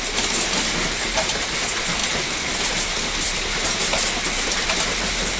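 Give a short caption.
Hail and heavy rain pelting down hard: a loud, dense, steady clatter of many small hits.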